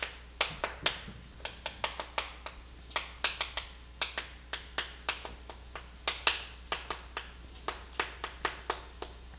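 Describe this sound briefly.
Chalk writing on a chalkboard.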